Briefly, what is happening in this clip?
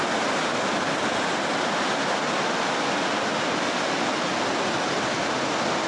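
Stormy sea surf: waves breaking and washing up a sandy beach in a steady, unbroken rush.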